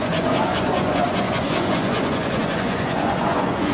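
Small paintbrush dabbing and scratching on a canvas with oil paint, a run of faint quick strokes over steady room noise.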